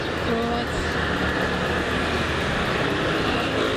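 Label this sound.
road traffic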